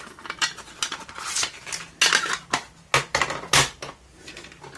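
Plastic audio cassettes and their clear cases being handled: a case opened and a cassette taken out, with a handful of sharp plastic clicks and clacks as cassettes are set down on a wooden table. The loudest click comes about three-quarters of the way through.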